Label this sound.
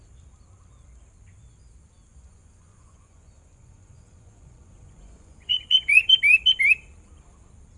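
bulbul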